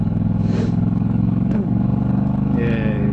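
Yamaha MT-07's parallel-twin engine running steadily through an aftermarket Arashi exhaust while the motorcycle rolls along at low speed in traffic.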